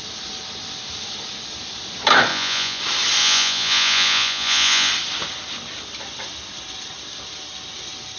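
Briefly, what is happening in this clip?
Narrow-gauge steam locomotive 99 7247-2 blowing off steam as it moves, with its cylinder drain cocks open.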